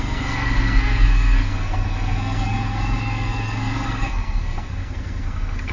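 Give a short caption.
Can-Am ATV engine running while riding a dirt trail.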